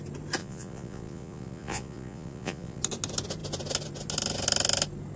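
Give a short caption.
Metal fork and spoon clinking and scraping against a steel bowl of melted chocolate, with scattered taps and two runs of quick light taps, over a steady low hum.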